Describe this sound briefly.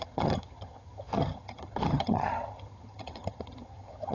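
Dirt bike handled at a standstill, with a string of irregular knocks and clatter.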